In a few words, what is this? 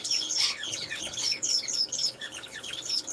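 finch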